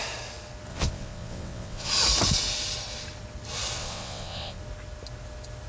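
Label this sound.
breathing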